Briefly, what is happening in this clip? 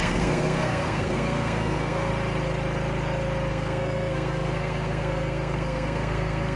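Mini skid steer's engine running with a steady whine while the hydraulics raise a bucket loaded with 200 lb of bagged rock.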